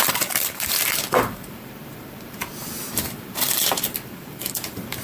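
Foil wrapper of a baseball card pack crinkling and tearing as it is opened, in quick rustles for about two seconds, then only faint rustling.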